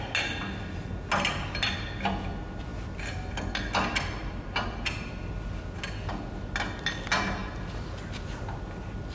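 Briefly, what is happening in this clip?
Irregular metallic clinks and knocks, a dozen or so spaced unevenly, from the tailstock of a CNC wood lathe as its centre is moved along by the large adjusting screw and locked in place.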